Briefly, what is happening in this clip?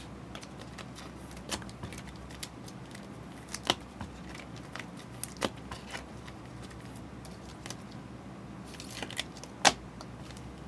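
Prizm football trading cards being handled and laid down on a stack: scattered soft clicks and snaps at irregular intervals over a near-quiet background.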